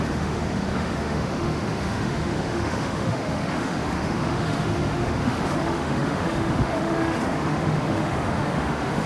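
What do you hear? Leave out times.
Steady rushing noise of floodwater, with wind on the microphone.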